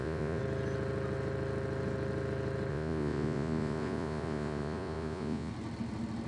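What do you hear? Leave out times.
Cummins ISC six-cylinder diesel of a 1999 Nova Bus RTS transit bus, heard on board.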